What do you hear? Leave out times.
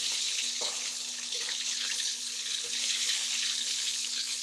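Fish frying in hot oil in a wok: a steady, dense sizzle throughout.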